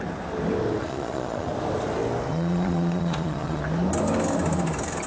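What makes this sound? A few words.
outboard motor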